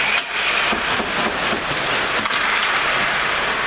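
A referee's whistle blast ends about half a second in, signalling a stoppage of play. Then comes the steady hiss of an indoor ice hockey rink, with scattered sharp knocks.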